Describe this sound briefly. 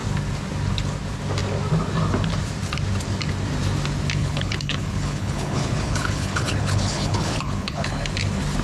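Stiff scrubbing brush worked over a wet scooter front wheel and tyre, in irregular short scratchy strokes, over a steady low hum.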